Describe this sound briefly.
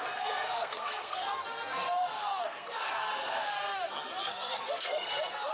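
Many overlapping voices at a soccer game: spectators and players chattering and calling out at once, with no single speaker clear.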